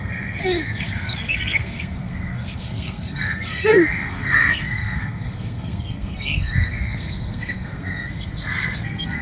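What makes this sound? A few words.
crow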